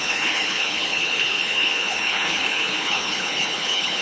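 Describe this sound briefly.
Keelat KEAB002 cordless electric leaf blower running steadily, blowing dry leaves: a rush of air with a steady high-pitched whine from the fan motor.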